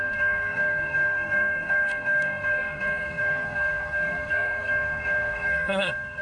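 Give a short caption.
Railroad crossing warning bells ringing, a steady chord of several tones with even, rapid strikes.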